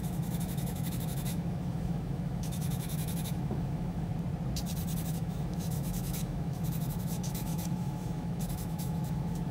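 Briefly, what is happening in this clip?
Graphite pencil scratching over drawing paper in runs of quick strokes with short pauses between them, over a steady low hum.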